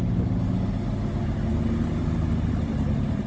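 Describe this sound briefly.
Vehicle engines running steadily with a low drone while a van tows a 4x4 stuck in mud out on a tow strap.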